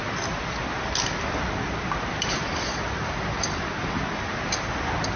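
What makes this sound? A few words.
cylinder hone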